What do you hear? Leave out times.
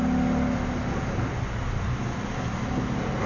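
Street traffic passing close by.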